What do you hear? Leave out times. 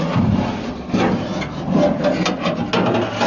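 Metal door hardware scraping, rubbing and knocking against the inside of a pickup's sheet-steel door as the lock and latch parts are worked loose in the door cavity. There are several sharp knocks between stretches of scraping.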